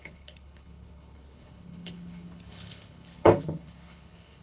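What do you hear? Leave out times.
Small hard objects handled and set down on a wooden work table.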